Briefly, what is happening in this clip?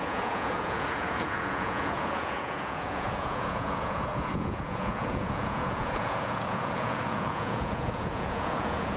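Steady, loud interstate traffic passing close by: cars and heavy trucks, tyre and engine noise running on without a break.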